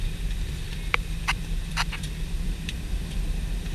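Steady low cabin rumble of an Airbus A320 taxiing on a wet taxiway. About five or six short clicks come a second or two in.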